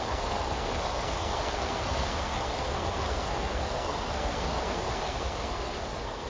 Lieyu Township, Kinmen County - In the woods
In the woods, the wind, Birds singing
Zoom H2n MS +XY